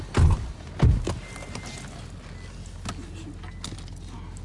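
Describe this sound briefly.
Inside a car cabin.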